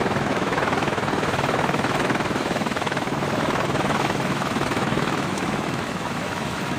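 An engine running loudly and steadily, easing off a little in the last couple of seconds.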